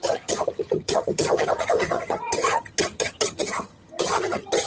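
Metal spatula scraping and clacking against a steel kadai as chicken curry is stirred, in quick repeated strokes, with a short pause near the end.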